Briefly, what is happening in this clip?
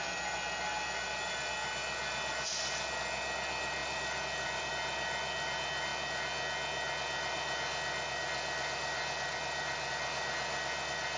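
Union Pacific diesel-electric freight locomotives running steadily close by, a high whine over their engine sound.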